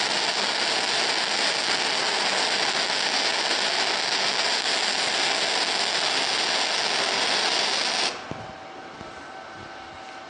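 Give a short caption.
Flux-core welding arc from a Firepower FP-200 MIG welder feeding .030 flux-core wire into 1/8-inch steel plate during a test bead.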